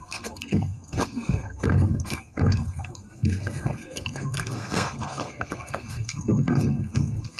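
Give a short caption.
Two people eating dal and rice with their hands: fingers working the rice on the plates, chewing and mouth smacks, heard as many short irregular clicks.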